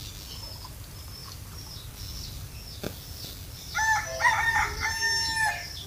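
Small birds chirping faintly, then a rooster crows once about four seconds in, a cock-a-doodle-doo lasting about two seconds.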